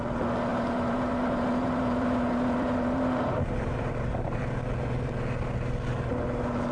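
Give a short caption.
Ferrari GTC4Lusso's V12 running through a Capristo aftermarket exhaust, heard from outside the moving car.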